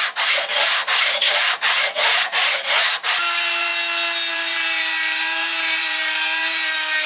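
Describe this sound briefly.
Sandpaper on a hand sanding block rubbed back and forth over the steel hammer head.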